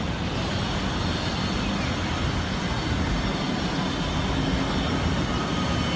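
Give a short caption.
Steady low rumble of distant city traffic.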